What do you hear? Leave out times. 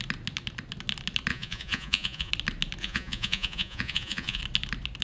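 Continuous typing on a Merisi Ottantaquattro top-mount mechanical keyboard with lubed Gateron Cream Soda switches, an aluminium plate and GMK keycaps.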